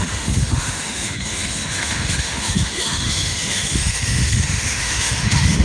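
Battery-powered Trackmaster toy train motors whirring along plastic track, with splashes as the toy engines tip off the end of the track into pool water. An irregular low rumble runs underneath.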